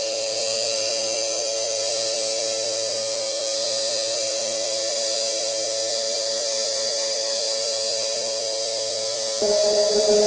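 Steady, buzzing meditation drone of sustained tones with many overtones. About nine and a half seconds in, a second, louder layer of tones comes in.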